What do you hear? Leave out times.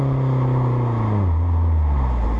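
Alfa Romeo Brera S 2.2 four-cylinder engine heard at the tailpipes through a stainless steel cat-back exhaust with the centre silencer removed and Prodrive back boxes.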